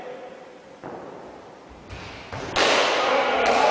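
Thuds and knocks from play in an indoor cricket game, echoing in a sports hall, then a sudden loud burst of players shouting about two and a half seconds in.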